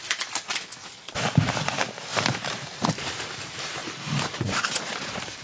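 Plastic vapour-barrier membrane rustling and crinkling as it is handled and pressed into place with adhesive tape, full of irregular crackles with a few soft thumps.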